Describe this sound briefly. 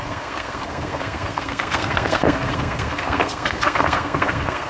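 Mountain bike rolling down a dirt trail: tyres running over loose dirt and the bike rattling.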